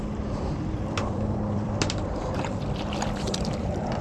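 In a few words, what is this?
rumble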